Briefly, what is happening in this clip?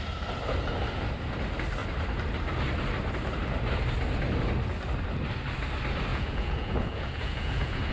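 New York City Subway R142/R142A train running through the station with a steady rumble of wheels on rail and some clickety-clack.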